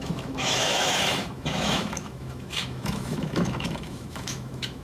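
A hand air pump pushes one stroke of air through its hose into a kayak's small deck-lift chamber: a rush of air about half a second in, lasting about a second, and a shorter puff just after. Then faint clicks and rubbing as the plastic hose connector is handled at the valve.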